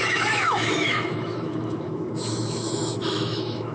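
A person's soft laugh trailing off into a brief squeaky note, then a short soft hiss of breath about two and a half seconds in.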